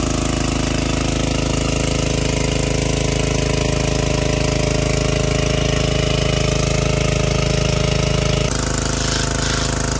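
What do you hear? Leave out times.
Engine-driven water pump running steadily, pumping out the puddle.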